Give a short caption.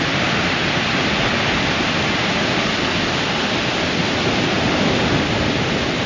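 Ocean surf washing onto a sandy beach, a steady rushing noise with some wind on the microphone.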